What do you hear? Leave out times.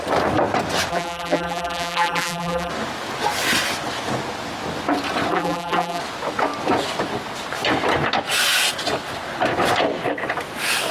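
A plastic truck front bumper being pushed onto its mounting bolts: irregular clunks, knocks and clicks of plastic against metal.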